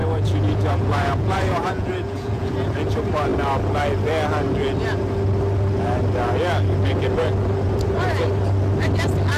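Motorboat engine running under way, a loud steady low drone with a steady hum above it that holds unchanged throughout, with people talking over it.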